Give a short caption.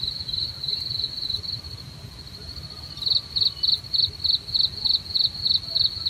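An insect chirping high and steadily.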